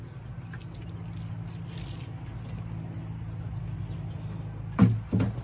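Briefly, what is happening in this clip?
Gloved hands wiping a liquid over the freshly sawn face of a hemlock slab.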